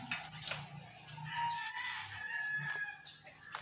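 A rooster crowing, one long held call through the middle, with high bird chirps around it. A sharp click comes just before the end.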